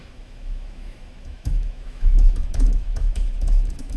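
Typing on a computer keyboard: a few scattered keystrokes, then a quick run of keys from about one and a half seconds in.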